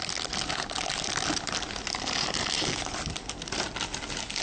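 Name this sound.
plastic bag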